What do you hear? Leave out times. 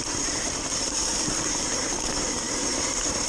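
Sur-Ron electric dirt bike ridden at speed on a dirt trail.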